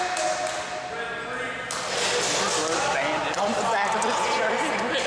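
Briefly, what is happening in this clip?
Basketball game sounds on a hardwood gym floor.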